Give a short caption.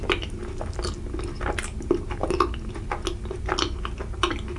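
Close-miked chewing of a macaron, with many small crisp crunches and soft mouth clicks throughout.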